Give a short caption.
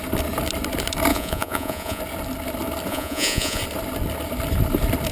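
Mountain bike climbing a steep, rough gravel-and-grass track: knobby tyres rumbling over loose stones, with the bike rattling and giving off scattered sharp clicks and knocks.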